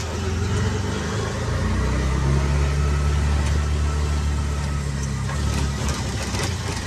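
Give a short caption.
Auto rickshaw's small engine running in road traffic, with a continuous low engine hum under the noise of the street.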